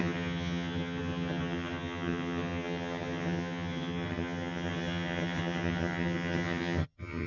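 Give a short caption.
Roadside street noise.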